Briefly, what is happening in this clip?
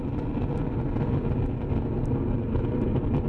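Ariane 5 rocket in powered climb, its two solid rocket boosters and Vulcain main engine making a loud, steady, deep rumble.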